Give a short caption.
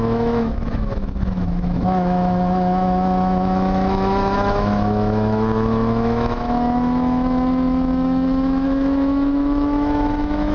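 Nissan 350Z race car's V6 engine heard from inside the cabin, pulling hard on track with its pitch climbing as the car accelerates.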